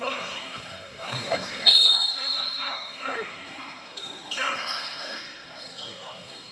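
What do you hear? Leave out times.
Indoor basketball game.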